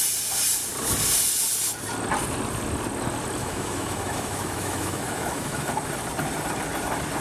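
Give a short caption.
Illinois Thresher Company steam traction engine getting under way.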